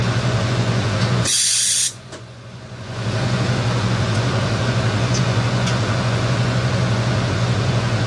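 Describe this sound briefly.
Arc welding: a steady hum with an even hiss as the arc runs.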